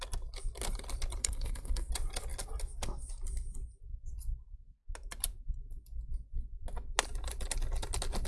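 Quick small clicks and taps of a precision screwdriver and fingers working on small screws and parts inside an open laptop, broken by a moment of silence about halfway through.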